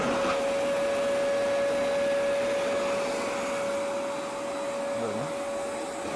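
Wet-and-dry canister vacuum cleaner switching on abruptly and running steadily, a loud rush of air over one constant motor tone.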